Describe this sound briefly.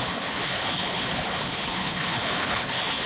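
Remote-controlled tracked demolition robot cutting into a blast furnace trough lining with an arm-mounted rotary drum cutter: a loud, steady grinding and hiss of machine and cutting.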